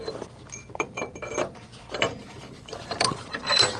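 Several light metallic clinks and knocks from a steel pipe being handled in a steel bench vise, with a louder ringing knock near the end.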